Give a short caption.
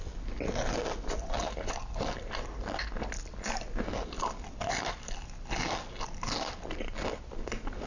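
Close-up crunching and chewing of a breaded, deep-fried cheese pork cutlet (cheese donkatsu): the crisp crust cracks in many irregular crackles as it is bitten and chewed.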